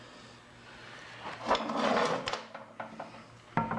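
Metal motorcycle drive parts handled in a workshop: a scraping rub about halfway through, then a few light clicks and a sharp knock near the end.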